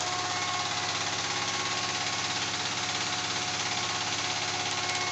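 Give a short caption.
A 25 HP Petter-type diesel engine running steadily at full speed, belt-driving a small atta chakki flour mill. It gives a fast, even engine beat under a steady high whine.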